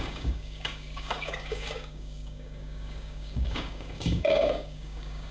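Chicken stock being poured into a soup pot: faint pouring and handling noises, with one sharp knock about four and a half seconds in, over a steady low hum.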